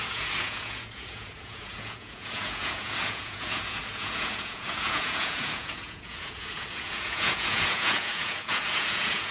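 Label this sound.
plastic bag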